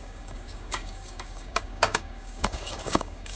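Hands handling a cardboard coin album: a handful of light, scattered taps and clicks over a faint low hum.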